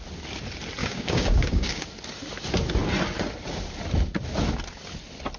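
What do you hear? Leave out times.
Thin plastic bag rustling and crinkling as it is lifted and pulled open, with hard plastic toys knocking together inside.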